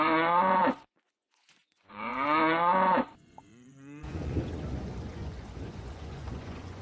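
Two cow moos, each about a second long with a falling pitch. From about four seconds in, a steady rumbling hiss takes over.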